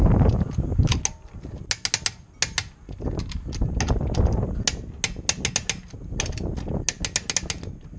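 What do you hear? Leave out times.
Socket ratchet clicking in quick runs as wheel nuts are spun onto a wheel, the pawl ratcheting while the socket is turned by hand.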